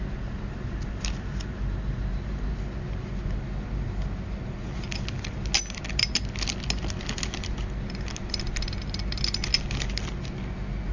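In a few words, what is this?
toy parts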